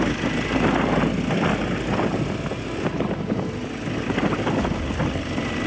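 Honda Transalp 650's V-twin engine running under way, with a leaking exhaust where a header stud is missing and a makeshift bolt has failed to seal it, so the engine sounds totally off.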